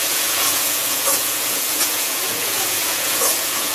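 Onions and ginger-garlic paste sizzling steadily in hot oil in a kadai, stirred with a spatula that scrapes against the pan a few times.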